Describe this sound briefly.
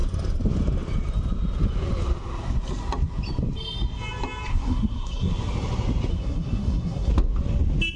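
Street traffic rumbling steadily.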